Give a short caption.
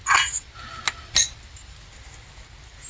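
Light metallic clicks and taps from small carburetor parts being handled and screwed together.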